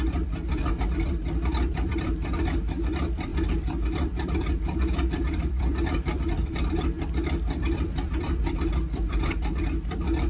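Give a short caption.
Speedboat's sterndrive engine idling steadily on the trailer, run on a garden-hose flush hookup to rinse salt water out of its cooling system, with water spraying around the outdrive.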